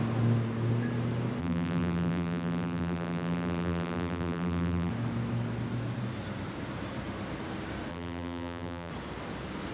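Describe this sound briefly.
Steady outdoor rushing noise.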